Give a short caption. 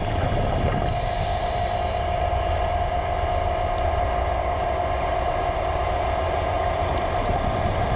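Steady underwater machinery hum with a constant mid-pitched tone over a low rumble, picked up by a camera working along a ship's hull and propeller.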